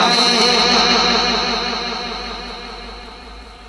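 The end of a sung naat phrase: a held, wavering vocal note that fades away slowly, as through an echo tail, with a thin steady high tone beneath it.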